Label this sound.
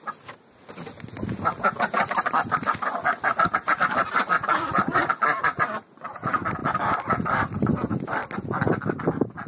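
duck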